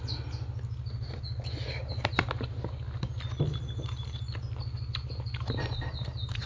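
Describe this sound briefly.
Close-up eating sounds of lotek with crackers: chewing.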